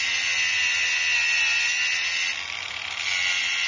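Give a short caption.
Angle grinder with an abrasive disc running against steel, grinding the leftover spot-weld metal flat on a lower control arm cam tab.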